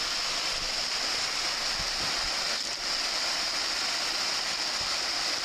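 Small waterfall spilling over mossy rocks into a stream: a steady rushing hiss of falling water.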